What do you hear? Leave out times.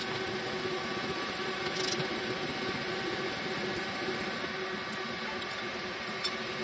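A vertical slotting machine running steadily while its single-point cutter slots the tooth floors of a steel gear, giving a steady machine hum.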